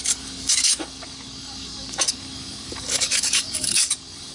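A knife cutting a stingray's fin away along the side of its body: a few short, sharp scraping clicks as the blade works through, bunched together near the end.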